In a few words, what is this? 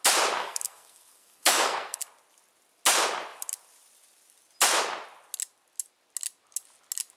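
revolver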